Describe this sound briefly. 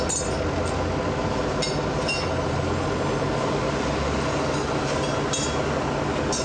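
Engine machinery running steadily.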